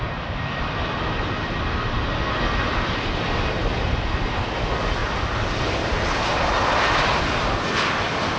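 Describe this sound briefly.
Twin CFM56 turbofan engines of a Boeing C-40C jet spooling up to takeoff power.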